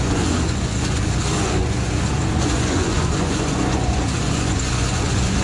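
Small petrol-engined garden wood chipper running steadily with an even engine hum while it shreds branches.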